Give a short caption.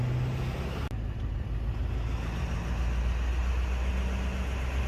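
2001 Ford 7.3 L Powerstroke V8 turbo diesel with a 66 mm Garrett Powermax turbo, heard from inside the cab while driving.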